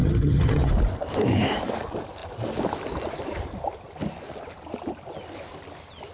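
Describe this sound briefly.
Wind buffeting the microphone.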